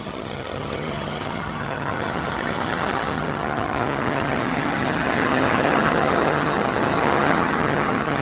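A motor vehicle passing, its engine and road noise swelling steadily to a peak about seven or seven seconds in and fading near the end.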